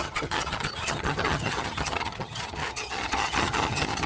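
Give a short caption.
Camel-drawn cart with a metal water tank rattling and clanking as it rolls, a dense run of clinks and knocks.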